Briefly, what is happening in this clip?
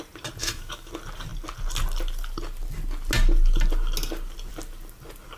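Close-miked chewing of rice and stir-fried chicken gizzards, with irregular crisp crunches and sharp clicks scattered through.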